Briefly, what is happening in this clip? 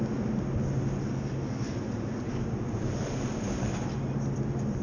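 A snowboard sliding and scraping over packed snow, with wind rushing over the camera's microphone as the rider goes downhill.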